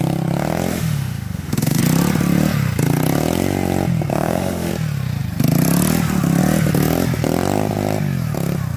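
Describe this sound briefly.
Three-wheeler ATV engine revving hard and easing off again and again as the rider pulls wheelies, its pitch rising and falling.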